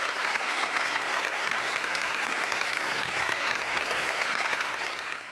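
Theatre audience applauding, a dense clatter of many hands clapping that fades out quickly near the end.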